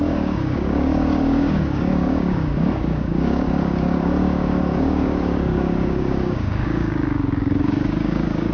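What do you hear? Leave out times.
Dirt bike engine being ridden hard off-road, its revs rising and falling again and again with the throttle.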